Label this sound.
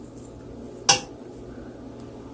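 fork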